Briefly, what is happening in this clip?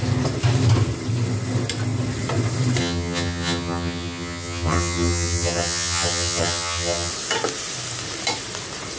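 Flat metal spatula stirring a simmering bottle-gourd and chicken curry in a black iron karahi, with scattered scrapes and knocks against the pan over a steady bubbling sizzle.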